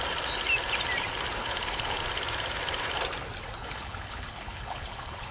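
Steady low background noise with faint, short, high chirps recurring every half second to a second.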